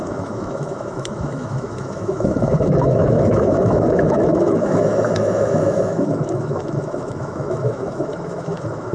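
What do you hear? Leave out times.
Underwater ambience.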